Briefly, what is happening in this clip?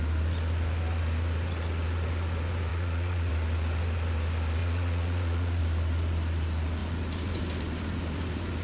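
Diesel engines of a hydraulic excavator and a dump truck running, a steady low drone, with a few short clanks and knocks scattered through it.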